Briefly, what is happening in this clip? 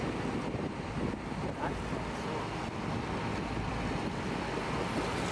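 Steady wind buffeting the microphone over the wash of open-sea water against a boat's hull.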